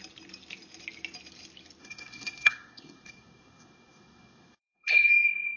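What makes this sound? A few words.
water pouring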